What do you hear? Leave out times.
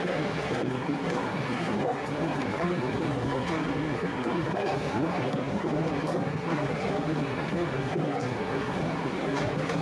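Sanyo Electric Railway 5000 series electric train running at speed, heard from inside the front car: a steady rumble of wheels on the track with clickety-clack over rail joints.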